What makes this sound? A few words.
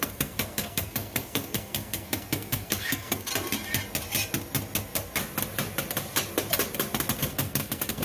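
spatula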